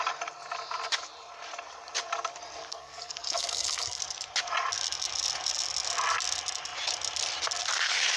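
Small wheels rolling over rough tarmac, a continuous rattle with many small clicks. It grows louder about three and a half seconds in and stops suddenly at the end.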